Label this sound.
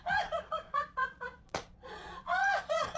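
laughter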